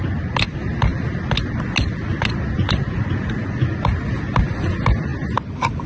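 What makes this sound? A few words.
knocking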